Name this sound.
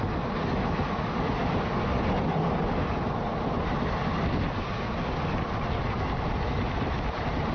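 train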